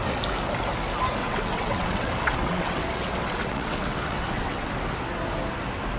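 A steady rushing noise, like running water, with a few faint ticks.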